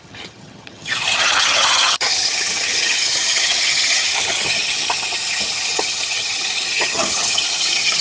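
Fish frying in a pan of hot oil: a loud sizzle starts about half a second in as the fish go into the oil, then settles into a steady sizzle with scattered small pops.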